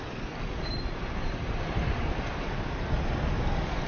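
Engine and road noise of a vehicle driving through town traffic, heard from on board: a steady low rumble with no break.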